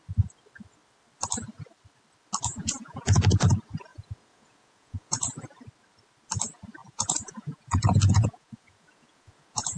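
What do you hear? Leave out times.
Computer keyboard typing and mouse clicks: short, faint clusters of key taps and clicks with pauses between them.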